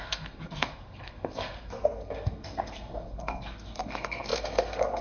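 Backgammon checkers clicking as they are picked up and set down on the board. Near the end comes a rapid run of clicks, dice being shaken in a dice cup, and then a single louder knock as they are thrown onto the board.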